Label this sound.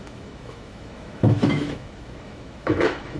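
kitchenware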